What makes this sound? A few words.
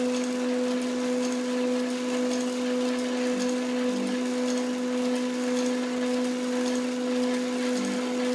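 electric motor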